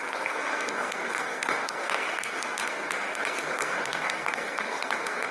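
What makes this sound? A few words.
applause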